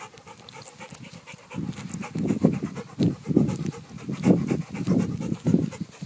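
Dog panting: quiet at first, then a run of rapid breaths, about three a second, from about two seconds in.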